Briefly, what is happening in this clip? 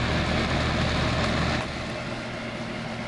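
Patton HF-50 electric fan heater running on its high heat setting: a steady rush of air from its fan with a low motor hum.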